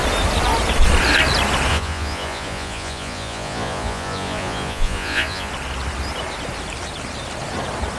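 Wind buffeting the microphone for about two seconds, then a much quieter stretch of open-air ambience with a few faint short chirps and two brief knocks.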